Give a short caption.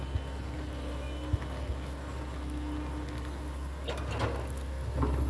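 SANY crawler excavator's diesel engine running steadily under load.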